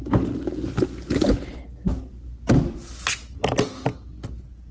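An Away aluminum hard-shell suitcase being handled: a series of sharp clicks and knocks from its metal shell, lock and latches, the loudest a little under three seconds in, with softer rustling of the fabric lining before.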